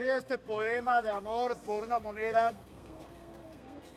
Av 2 Ote, Centro histórico de Puebla, Puebla, Pue., Mexique - Puebla - Mexique
Puebla - Mexique
Ambiance rue 5 de Mayo
Puebla, México